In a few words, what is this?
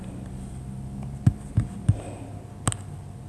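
touchscreen tap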